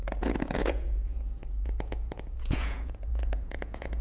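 Bristles of a paddle hairbrush scratched and brushed close to the microphone, with crackly scratching strokes and scattered sharp clicks, loudest just after the start and again about three seconds in.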